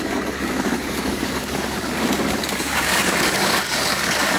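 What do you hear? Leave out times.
Makeshift wooden-plank sled towed behind a car over bare asphalt: a loud, continuous scraping rumble of the boards and dragging shoe soles on the road, with the car's engine running underneath.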